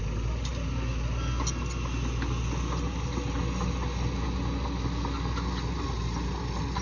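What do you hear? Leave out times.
Heavy diesel engines of a Kobelco crawler excavator and a six-wheel dump truck running as the excavator works to free the truck stuck on a slope.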